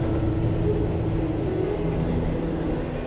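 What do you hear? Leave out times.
A freight train of enclosed autorack cars rolling past, a steady noise of wheels on rails.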